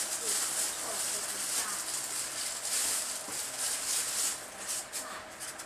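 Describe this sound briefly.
Packaging rustling and crinkling in uneven bursts as a large, heavy statue is worked out of its box.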